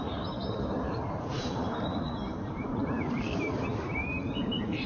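Steady low background rumble with faint, short, high chirps from birds, several of them in the second half.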